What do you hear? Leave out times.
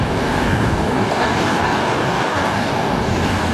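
Passenger train passing through a station: a steady hum as it approaches.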